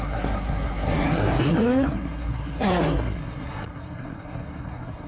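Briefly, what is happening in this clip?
Crane engine running steadily as it hoists a heavy load.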